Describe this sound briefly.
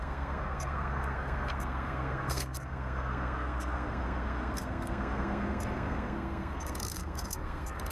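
Steady motor vehicle engine and road noise: a low, even hum under a rushing haze, with a few light clicks over it.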